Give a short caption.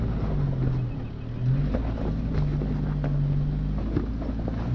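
Four-wheel-drive engines working and revving up and down as the vehicles crawl up a steep, rocky track, with frequent knocks and crunches from the stones under the tyres.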